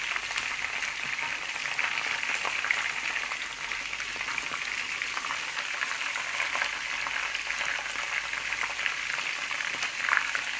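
Chicken wings deep-frying in hot oil in a pan: a steady sizzle and crackle, with one louder crackle about nine and a half seconds in.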